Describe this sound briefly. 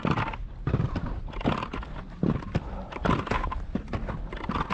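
Touring skis on climbing skins sliding up a snow skin track.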